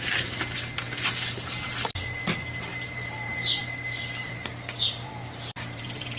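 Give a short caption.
Outdoor ambience with birds chirping.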